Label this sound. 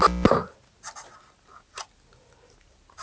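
cotton swab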